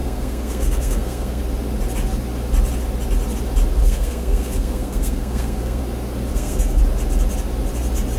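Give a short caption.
Pencil writing on lined spiral-notebook paper: faint scratchy strokes in short clusters, over a low steady hum.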